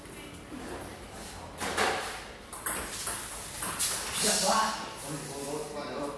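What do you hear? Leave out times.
Table tennis ball being hit back and forth in rallies: sharp clicks of the plastic ball off the paddles and the table, with people talking between strokes.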